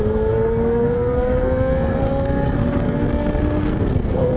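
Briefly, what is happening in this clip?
1000cc inline-four superbike engine pulling hard through a gear.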